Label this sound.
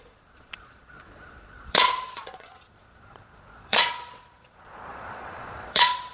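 air pistol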